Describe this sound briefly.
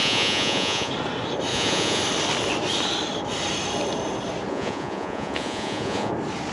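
Nylon fabric rustling and rubbing close to the microphone as a padded camping item is handled.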